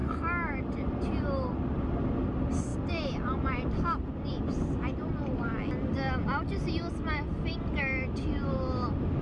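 Steady road and engine noise inside a moving car's cabin, with a high voice gliding up and down over it throughout.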